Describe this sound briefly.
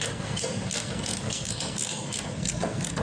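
Socket wrench and hand tools clicking and knocking against metal in quick irregular runs as the carburetor is fastened onto a small 5 hp gasoline engine, over a steady low hum.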